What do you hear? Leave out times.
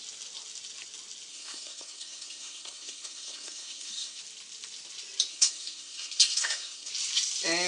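Fried rice sizzling in a frying pan as it is stirred and scraped, with a steady hiss and scattered clicks of the utensil against the pan.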